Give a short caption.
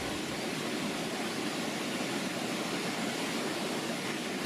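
Waterfall cascading down stepped rock ledges into a pool: a steady, unbroken rush of falling water.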